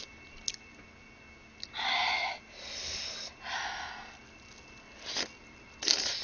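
Mouth sounds of eating spicy chicken feet: a sharp slurp right at the start, then several short sucking and chewing noises with a few small clicks as a chicken foot is worked in the mouth.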